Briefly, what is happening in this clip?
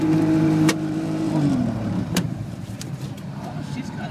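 Boat motor running.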